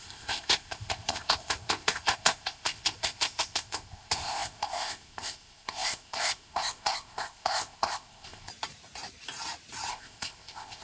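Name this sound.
frying pan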